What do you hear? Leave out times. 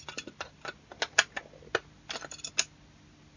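Irregular small clicks and taps of metal hand tools and a steel nut against a 3D-printed plastic part, as the nut is forced into a tight-fitting slot. A faint low hum runs underneath.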